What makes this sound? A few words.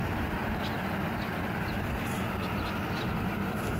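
bird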